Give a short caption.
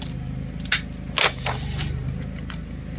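Small handling noises from working with tape and a paper tail.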